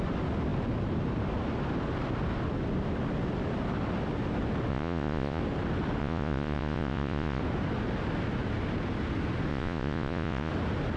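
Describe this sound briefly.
Steady wind rush on the microphone of a Kawasaki Z1000SX riding at a steady motorway speed, with the motorcycle's running and road noise underneath. The pitch does not rise or fall, so the bike is cruising, not accelerating.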